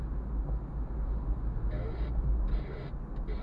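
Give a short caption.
Car cabin noise while driving: a steady low rumble of engine and tyres that swells and eases with speed.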